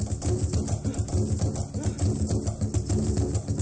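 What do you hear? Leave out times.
Rapid, driving drumming on low-pitched hand drums in a steady, dense pattern, with tape hiss underneath.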